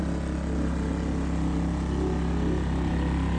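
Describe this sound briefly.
Motorboat engine running steadily at a constant speed.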